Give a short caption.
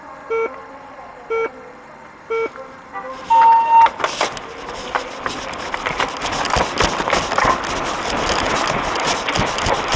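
Start clock counting down.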